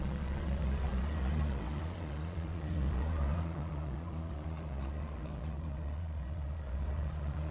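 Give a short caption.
Heavy diesel engine of earthmoving machinery running steadily under load, its pitch stepping up and down several times as the engine speed changes.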